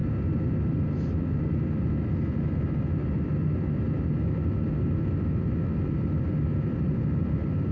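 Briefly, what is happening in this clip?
Cabin noise of an Airbus narrow-body airliner climbing after take-off: the steady low roar of its jet engines and the airflow, with a few faint steady whining tones over it. A few faint clicks come and go.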